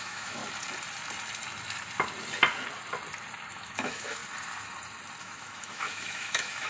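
Chopped tomatoes sizzling in hot oil in a nonstick pan as a spatula stirs them, scraping and knocking against the pan several times.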